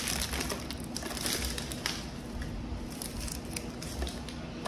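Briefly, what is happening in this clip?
Plastic wrapping on a sealed trading-card package crinkling in irregular bursts as it is torn open by hand.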